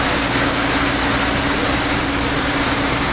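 Steady background hiss with an even low hum, the kind of noise a running fan or air conditioner makes in a small room.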